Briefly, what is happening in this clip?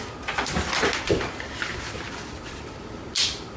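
A sheet of printer paper rustling as it is picked up off a table and held up.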